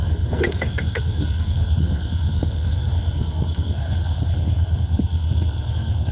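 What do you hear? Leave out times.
Outdoor field ambience.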